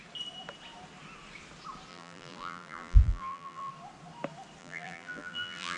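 Several birds calling at once: short whistles, rising notes and a few held tones, heard faintly. A brief low thump comes about halfway through.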